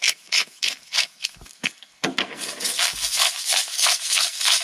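Hand-twisted salt and pepper grinder grinding over the pan: a quick run of short rasping grinds, about four a second, getting faster and louder about two seconds in.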